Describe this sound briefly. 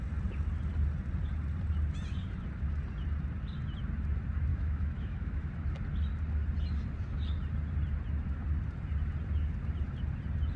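Steady low rumble of wind on the microphone at the open seashore, with scattered short, high chirps of birds.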